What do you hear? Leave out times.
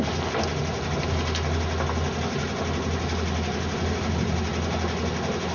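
Sailboat's inboard engine running steadily at idle, a low even hum.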